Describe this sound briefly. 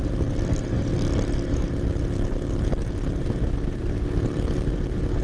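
Harley-Davidson Ultra Limited's Milwaukee-Eight 114 V-twin running steadily while riding along at a constant pace, with a heavy low rumble under it.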